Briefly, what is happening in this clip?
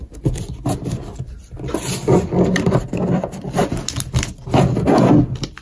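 Pokémon trading cards being handled: rubbing and scraping of card against card.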